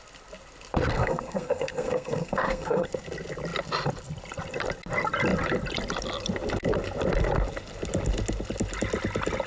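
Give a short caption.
Water noise from a camera mounted on a speargun, underwater.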